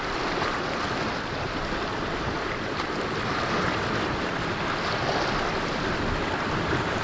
Kariba Lake, Sinazongwe, Zambia - windy morning at Kariba...
...in the middle of the night I had already heard the rigs go home and the winds picking up… a night/ day of bad business for the kapenta rigs…
however, this recording became something like our signature sound during the Zongwe FM broadcasts of women across the lake…